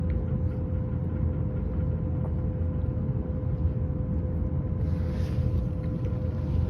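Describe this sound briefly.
A room appliance runs with a steady low hum and a constant thin whine. Over it come faint clicks of a cat licking and chewing small dried-sardine heads off a rug.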